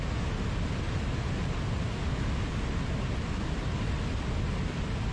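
White-water river rapids and a waterfall rushing: a deep, steady, unbroken rush of water.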